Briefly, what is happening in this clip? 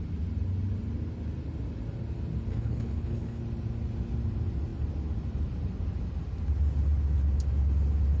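Low, steady rumble of road and engine noise inside a moving car.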